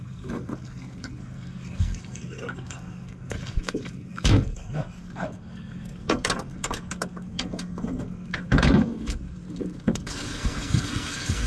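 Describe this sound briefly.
Knocks, clicks and rattles from a channel catfish being unhooked with pliers in a landing net on an aluminium boat deck.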